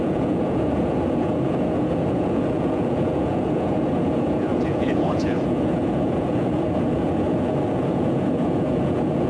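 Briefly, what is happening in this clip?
Steady in-flight drone of a KC-135 Stratotanker heard from inside the aircraft: engine and airflow noise at an even level throughout.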